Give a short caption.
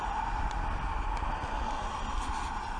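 Road traffic passing along a street: a steady rush of cars driving by, with a low rumble of wind on the microphone, recorded through a budget action camera's built-in microphone.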